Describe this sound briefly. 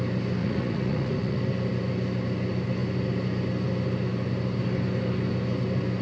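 Steady low background hum with a faint high whine over a light hiss, unchanging throughout.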